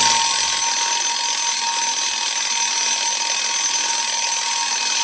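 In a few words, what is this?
steady tone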